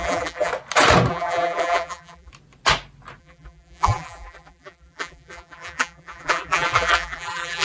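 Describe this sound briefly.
A clear plastic keycap case being opened and handled: irregular plastic clicks and clacks, the lid and trays knocking together, and keycaps rattling with short rustles.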